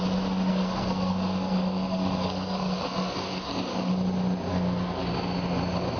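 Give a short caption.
Class 170 Turbostar diesel multiple unit running along the platform, its underfloor diesel engines giving a steady low drone.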